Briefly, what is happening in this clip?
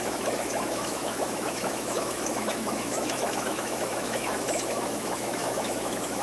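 Aquarium water trickling and bubbling steadily from the tank's filter or aeration, over a low steady hum.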